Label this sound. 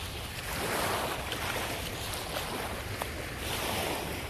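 waves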